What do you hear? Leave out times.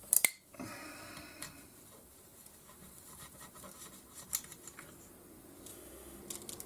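Hand tools working on metal engine parts of a small moped engine.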